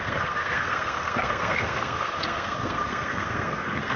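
Wind noise on the microphone of a moving scooter, very loud, over the scooter's engine running steadily, with a steady high whine.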